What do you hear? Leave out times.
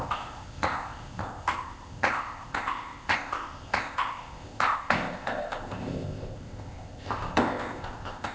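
A table tennis rally.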